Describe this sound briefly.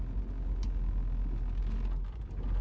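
A car being driven, heard from inside: a steady low rumble of engine and road noise.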